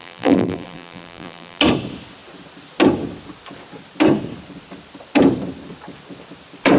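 Hammer stapler driving staples through plastic sheeting into OSB wall form panels: seven sharp whacks, about one every second and a half.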